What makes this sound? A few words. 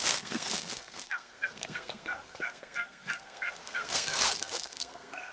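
wild turkey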